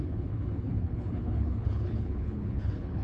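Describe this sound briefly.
MTR M-train electric multiple unit running through a tunnel, heard from inside the car: a steady low rumble of wheels on rail under a motor tone.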